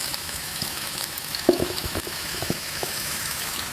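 Par-cooked baby potatoes sizzling steadily in hot coconut oil, with a few short knocks as the potatoes settle against the pan.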